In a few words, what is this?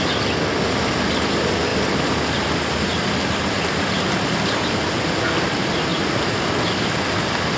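tapir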